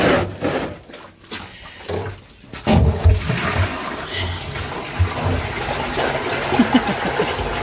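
Water rushing along the open channel of a brick drain inspection chamber, starting about three seconds in and running steadily; a few short knocks and rustles come before it.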